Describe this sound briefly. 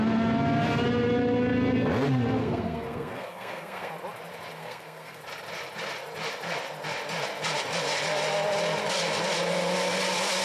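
Rally-style hatchback race car at full throttle on a hill climb.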